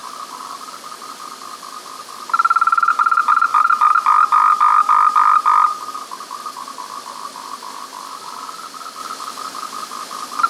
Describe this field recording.
croak of an endemic tree frog of Taiwan, Rhacophorus moltrechti, emitted from road side ditch, at the elevation of 1,500 M.